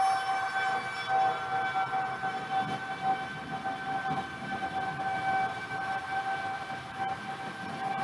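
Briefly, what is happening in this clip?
A faint, steady pitched tone with several overtones, held without a break over low background noise.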